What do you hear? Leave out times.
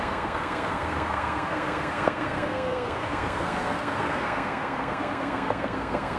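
Steady outdoor urban traffic noise, a constant hum of road vehicles, with a few faint clicks.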